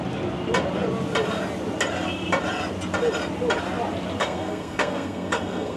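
Pav bhaji being cooked on a large flat tawa griddle: a metal spatula clacks and scrapes against the pan every half second or so over a steady sizzle of frying.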